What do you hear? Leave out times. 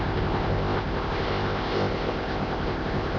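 Small waves breaking and washing up a sandy beach in a steady rush, with a low wind rumble on the microphone.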